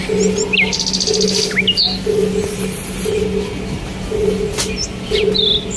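Wild birds chirping: scattered short call notes, with a brief rapid trill about a second in. Under them runs a faint steady low hum with a tone that pulses about once a second.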